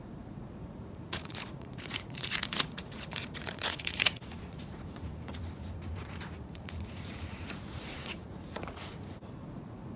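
Tearing and crinkling noises: a quick run of sharp rustles from about one to four seconds in, then fainter rustling near the end.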